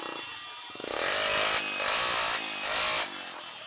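Motorcycle engines revving, with three loud throttle bursts in quick succession a second or so in, over the running engines of the rally vehicles.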